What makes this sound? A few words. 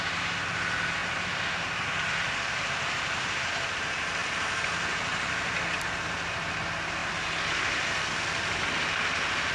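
tractor engine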